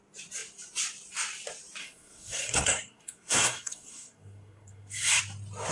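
Hands handling an open plastic Fuji CR cassette: short scratchy rubbing and sliding sounds, a sharp plastic click about three and a half seconds in, then two longer scraping swishes near the end over a faint low hum.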